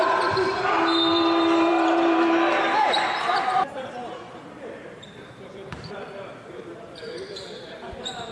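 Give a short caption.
Basketball arena sound: crowd noise and a ball bouncing on the hardwood court.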